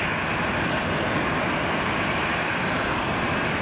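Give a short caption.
Loud, steady noise of airliner jet engines running at an airport, unchanging in level throughout.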